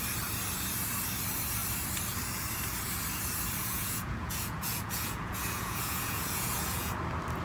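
Aerosol can of Rust-Oleum American Accents metallic gold spray paint spraying: a long steady hiss for about five seconds, then several short bursts, another long spray, and a few short bursts near the end.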